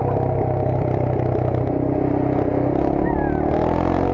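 Motorcycle engine running steadily while riding, with its note shifting a couple of seconds in.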